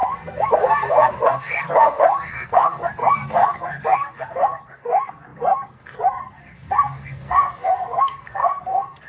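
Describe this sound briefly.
Zebra calling.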